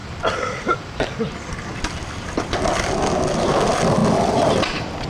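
Skateboard wheels rolling over rough concrete, growing louder from about three seconds in, with scattered clacks of the board on the pavement and a quick run of clacks near the end.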